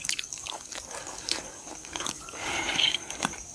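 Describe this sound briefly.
Close-miked eating: a person chewing mouthfuls of rice and eggplant curry.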